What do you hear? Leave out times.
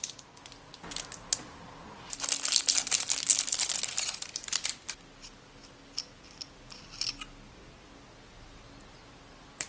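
Close-miked handling sounds of a paintbrush set being unboxed: a cardboard gift box, a leather brush pouch and the brushes are handled, giving scattered taps, clicks and rustles.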